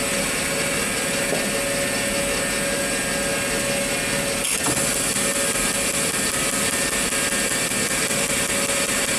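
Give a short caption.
RION SG-07 sound spectrograph running: its motor gives a steady whir with a held hum.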